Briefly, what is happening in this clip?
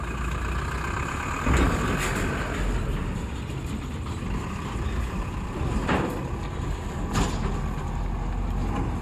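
Diesel engine of a heavily loaded truck running as it drives slowly over a steel ferry ramp and up a rough road. Several sharp clunks sound along the way.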